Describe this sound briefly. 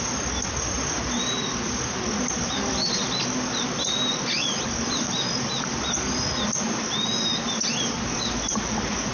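Bananaquit singing.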